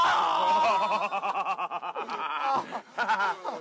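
A man yelling with a high, strained voice, breaking into loud laughter from several men with quick rhythmic pulses that die down about three seconds in.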